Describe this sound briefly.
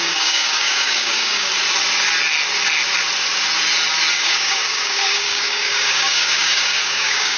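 Electric hand planer running and cutting wood, its motor pitch dipping and recovering with each pass as the blades bite.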